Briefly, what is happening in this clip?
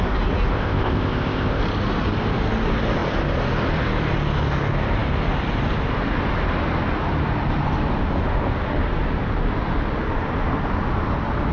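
Steady road traffic: cars driving past on a busy street, a continuous engine and tyre rumble.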